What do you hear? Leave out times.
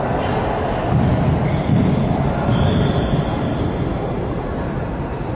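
Basketball shoes squeaking repeatedly on the gym floor in short high squeals.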